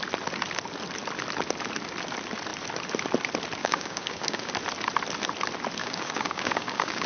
Wallstreet, CO, USA - Rain Falling on Collapsed Widowmaker...
Rain falling on burnt/collapsed pine six years after the Fourmile Canyon Forest Fire of September 2016
Recorded with a pair of DPA4060s and a Marantz PMD661.